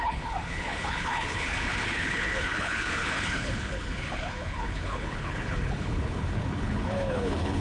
Old port, Corfu, Greece - Old Port Square - Πλατεία Παλαιού Λιμανιού
Children playing. Cars and motorbikes passing by. The square is surrounded by a parking and El. Venizelou Street.